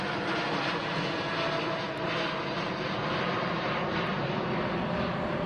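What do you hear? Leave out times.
Boeing 787-9's twin turbofan engines at takeoff thrust as the airliner lifts off and climbs out.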